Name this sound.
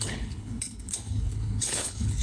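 cutlery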